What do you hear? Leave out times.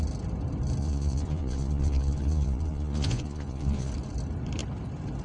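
Car engine and road noise heard from inside the cabin while driving slowly along a street, a steady low hum that rises and falls a little in pitch, with a few light clicks and rattles.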